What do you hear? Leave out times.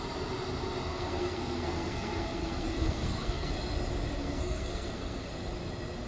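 JR West 115 series electric train running past at close range.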